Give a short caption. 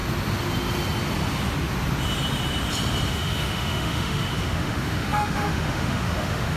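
Steady road traffic noise.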